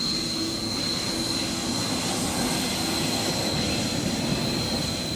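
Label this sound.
train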